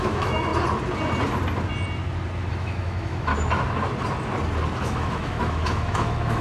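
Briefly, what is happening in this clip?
Heavy diesel earth-moving machinery running steadily, with scattered knocks and clanks.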